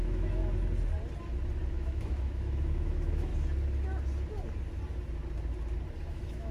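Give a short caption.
Bus engine and running gear heard from inside the passenger saloon.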